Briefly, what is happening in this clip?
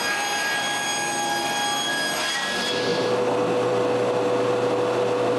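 Table saw running as a wide mahogany board is pushed through on its sliding table.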